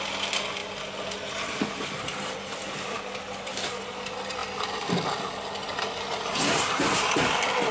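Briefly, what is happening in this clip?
Battery-powered toy train, a model diesel locomotive pulling a plastic carriage, running around a plastic track with a steady whir of its small geared motor and clatter of its wheels.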